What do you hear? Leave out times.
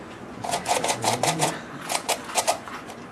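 Plastic layers of a QJ pillowed 4x4x4 puzzle cube clicking and clacking as they are turned by hand, in quick flurries of turns with short pauses between.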